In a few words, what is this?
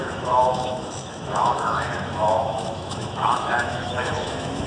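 horse hooves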